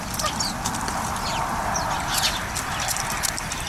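Common pheasants pecking seed from a wooden feeder tray, a scatter of quick taps, with small birds chirping over a steady low rumble. A soft hiss swells and fades in the middle.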